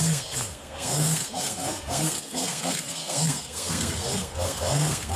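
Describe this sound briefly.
Gas string trimmer running.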